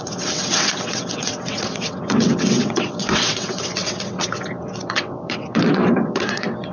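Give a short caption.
Basketball knocking against the backboard and rim and bouncing off the ground: a handful of sharp knocks at uneven intervals, with a few duller bumps between them.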